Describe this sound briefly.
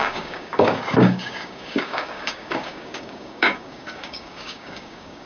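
Hand hammer striking a red-hot bar on an anvil.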